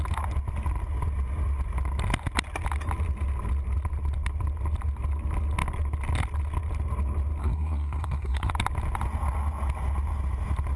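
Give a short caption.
Mountain bike riding fast over a dirt singletrack, heard from a handlebar-mounted camera: a loud, steady low rumble of wind and vibration on the microphone, with scattered knocks and rattles as the bike hits bumps.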